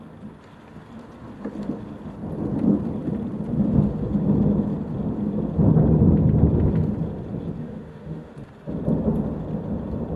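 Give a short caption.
Thunder from close lightning over heavy rain.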